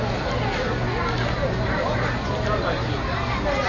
環河道路, Tamsui Dist., New Taipei City - Shopping Street
Shopping Street, Visitor
Sony PCM D50